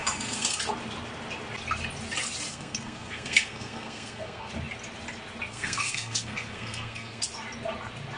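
Raw rice being washed by hand in a shallow bowl of water: fingers swishing and rubbing the grains, with scattered small splashes and drips.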